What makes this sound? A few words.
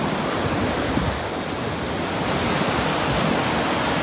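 waterfall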